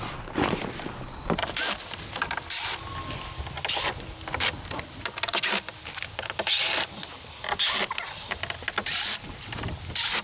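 Canvas rustling and scraping as its edge bead is pulled out of the tip-out's metal channel, in short irregular bursts with faint squeaks.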